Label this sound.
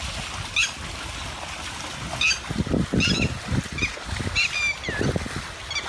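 water splashing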